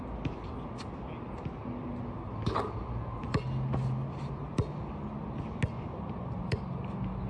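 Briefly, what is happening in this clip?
A basketball bouncing on a hard court, a string of sharp, irregularly spaced bounces.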